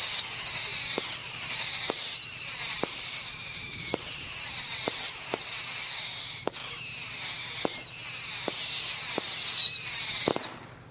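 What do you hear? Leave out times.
Weco City of Heroes consumer firework battery firing.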